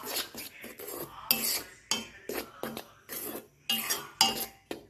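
Steel spoon scraping and clinking against the sides of a stainless steel bowl as it stirs dry rice flour, in irregular strokes.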